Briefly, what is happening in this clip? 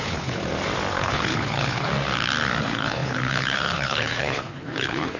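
Motocross bikes racing on a dirt track, their engines revving hard and rising and falling in pitch as they accelerate and shift through the corners and jumps.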